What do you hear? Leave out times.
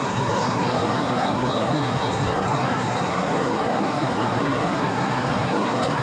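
Strong wind blowing across the microphone: a steady, even rushing noise.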